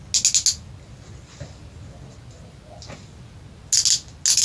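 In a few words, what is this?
clicking mechanism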